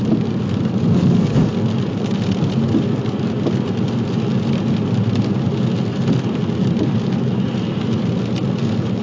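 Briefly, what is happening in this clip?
Inside a moving car: steady engine hum and tyres swishing on a wet road, with the windscreen wipers going.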